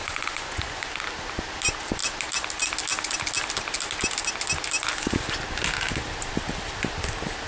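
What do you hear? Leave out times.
A cat licking and smacking its lips after spray-bottle squirts: many quick wet clicks in bursts.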